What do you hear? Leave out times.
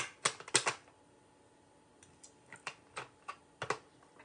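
Small plastic items clicking and clattering as a hand rummages through a plastic storage bin.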